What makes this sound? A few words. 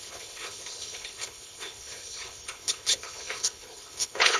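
hand tools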